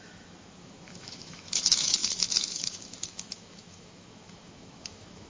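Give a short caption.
Eastern gray squirrel foraging in a pile of bird seed, with loose seeds and shells clicking and crackling.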